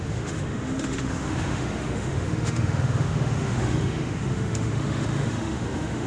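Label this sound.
road traffic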